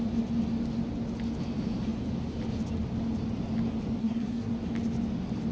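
Steady low rumble with a constant hum of indoor building machinery, such as air conditioning, and a few faint ticks.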